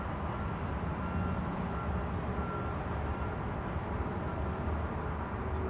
Urban noise across the river, Calgary
recorded during a 10 minute listening exercise to analyze the soundscape
21 April, 21:15